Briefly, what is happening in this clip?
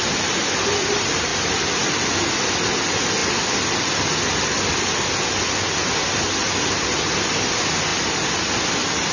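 Tall, thin waterfall dropping from a cliff into a shallow pool: a steady, even rush of water.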